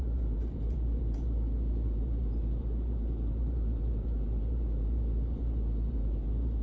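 Steady low rumble of room background noise with a faint hum and no speech, unchanging throughout.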